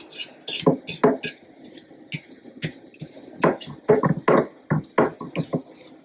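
Silicone spatula scraping down the sides of a glass mixing bowl of thick chocolate frosting: irregular short scrapes and taps.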